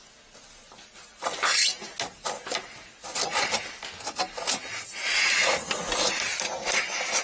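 Drain-inspection camera push cable being handled and fed into the sink drain: irregular clicks, knocks and rubbing, starting about a second in.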